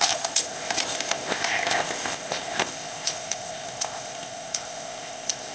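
A run of sharp, irregular small clicks and taps, many in the first few seconds and then thinning to a few scattered ticks, over a faint steady hum.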